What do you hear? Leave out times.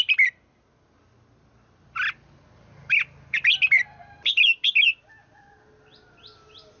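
Red-whiskered bulbul giving short, sharp chattering calls again and again, the 'ché chéc' decoy calls used to lure wild bulbuls, with a few short whistled notes that slide down in pitch.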